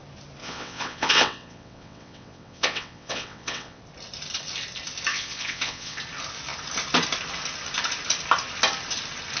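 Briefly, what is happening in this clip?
Eggs frying in hot bacon grease in a cast iron skillet.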